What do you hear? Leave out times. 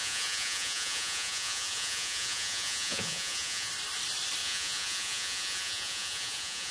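Marinated chicken strips frying in hot olive oil in a frying pan: a loud sizzle starts suddenly as they go in and holds steady while they are stirred. A few light knocks of a wooden spatula against the pan come through it.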